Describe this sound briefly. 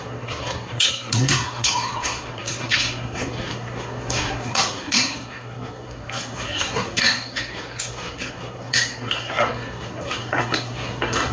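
Metal spoons and chopsticks clinking and scraping against bowls and a pan while people eat, as many irregular sharp clicks, over a low steady hum.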